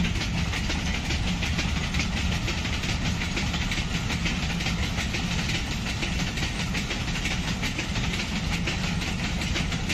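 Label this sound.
freight train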